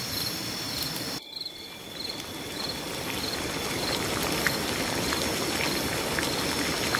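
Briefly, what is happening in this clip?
Night insects (crickets) chirping steadily, one with regular pulsing chirps.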